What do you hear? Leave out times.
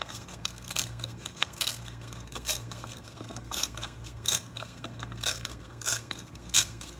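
Paper being handled, torn and cut with scissors: crisp crinkles and rustles of old book pages and paper, with many sharp snips and clicks.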